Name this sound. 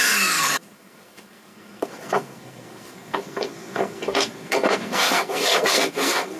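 table saw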